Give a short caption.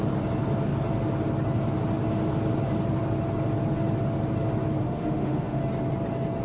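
Steady vehicle noise heard from inside a truck's cab: an even engine and road hum with a faint steady whine, holding one level throughout.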